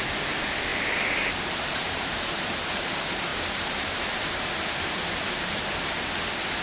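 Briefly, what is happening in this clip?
Heavy rain falling in a steady, dense hiss.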